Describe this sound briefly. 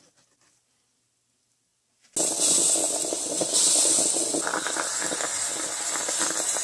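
Stovetop moka pot gurgling and sputtering on the burner as the espresso comes up into the top chamber.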